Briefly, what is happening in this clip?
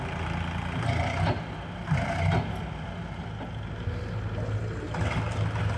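Sonalika DI 50 tractor's diesel engine running at low revs while the tractor creeps forward with its tipper trailer raised to dump soil. The engine note swells and eases slightly.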